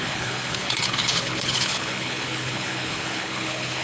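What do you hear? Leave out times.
Handling noise from a phone being repositioned by hand: scattered clicks and knocks.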